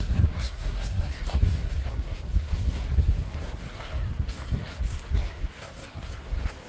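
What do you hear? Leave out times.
Footsteps of two people walking across a mown grass field, with an uneven low rumble underneath.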